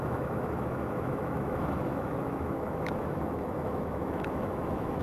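Steady engine and road rumble inside a moving city bus, with two short high squeaks, about three and four and a half seconds in.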